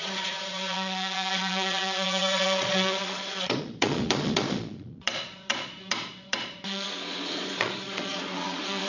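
A power tool motor runs steadily while rivets are worked out of a school bus's steel body panels. A little under three and a half seconds in, it stops and a hammer strikes a punch on the rivets about eight times in quick succession, sharp metal knocks. Then the motor hum resumes, with one or two more knocks.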